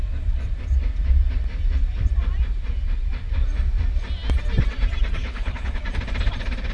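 Contractor's steam locomotive No 31 working hard up a gradient, its exhaust beating in a quick steady rhythm over a heavy low rumble, with more hiss of steam from about halfway through.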